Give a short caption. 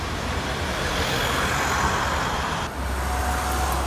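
Outdoor street traffic noise.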